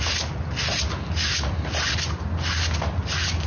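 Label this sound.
scrub brush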